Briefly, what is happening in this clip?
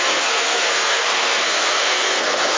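Tsunami floodwater surging past, a steady, unbroken rush of water.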